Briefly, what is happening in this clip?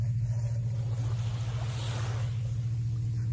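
Steady low engine drone with a fine pulsing texture, holding level throughout.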